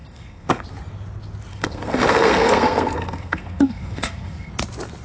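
Paintballs poured from a pod into a hopper, rattling for about a second and a half partway through. Around it come a few sharp clicks and snaps, the loudest a little after the pour.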